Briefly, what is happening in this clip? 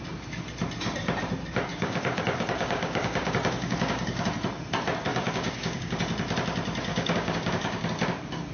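Two metal spatulas chopping and scraping ice cream on a frozen steel cold plate for rolled ice cream, a fast, continuous clatter of metal blades tapping the plate.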